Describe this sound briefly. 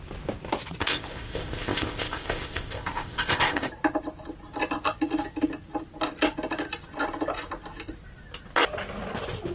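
Scattered knocks, taps and scrapes of hand tools and wooden boards being handled on a workbench.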